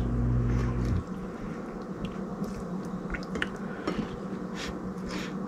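Raw shrimp being handled and dropped into a wooden mortar of shredded papaya: soft wet squishes and small scattered clicks. A low steady hum cuts off suddenly about a second in.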